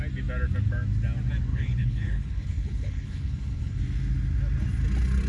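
Steady low vehicle rumble, with faint voices in the background.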